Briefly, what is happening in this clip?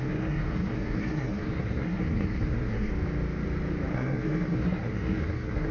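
A steady engine hum that does not change, with faint voices in the background.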